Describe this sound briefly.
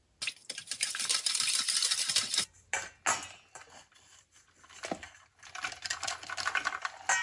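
Spoon and measuring cup clicking and scraping against a stainless steel mixing bowl as batter ingredients are added, with a few sharp taps.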